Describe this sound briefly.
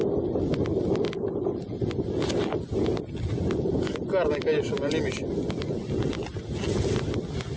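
Wind buffeting the microphone as a steady low rumble, with scattered small clicks and rustles of a fishing line and cord being handled at a hole in the ice.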